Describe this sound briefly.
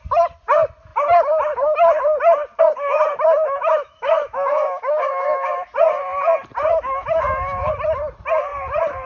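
Beagles giving tongue in brush.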